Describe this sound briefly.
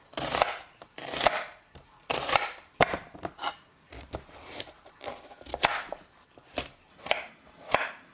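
Chef's knife slicing red bell pepper, onion and carrot on a wooden cutting board.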